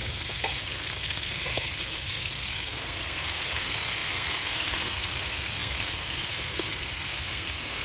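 Food frying in a cooking pot, a steady sizzle with no break.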